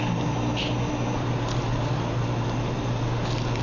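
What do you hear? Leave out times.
Steady hum of bakery kitchen machinery with a few sharp clicks and knocks from eclair shells and piping bags being handled on a wire cooling rack.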